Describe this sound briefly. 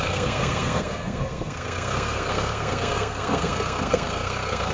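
Heavy diesel engine running steadily, with a few short knocks scattered through.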